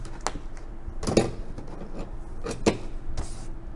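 Cardboard playset pieces and a paper instruction sheet handled on a tabletop: scattered light taps and rustles, with sharper knocks about a second and a half and three seconds in and a brief paper swish near the end.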